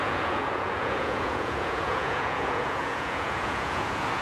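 Airbus A380 landing on a wet runway, its jet engines running with a steady, loud rushing noise.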